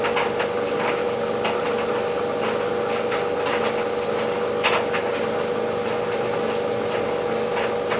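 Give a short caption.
White Knight CL432WV tumble dryer running on low heat with a load of acrylics. Its motor gives a steady hum, and light irregular ticks and taps come from the clothes tumbling in the drum.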